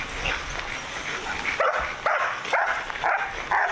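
A dog barking in a steady run of about two barks a second, starting about two seconds in.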